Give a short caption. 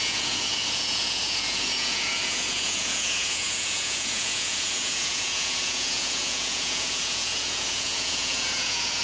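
Automatic vacuum cup sealing machine running: a steady mechanical noise with a strong hiss.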